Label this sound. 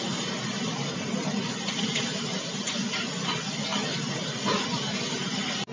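griddle sizzle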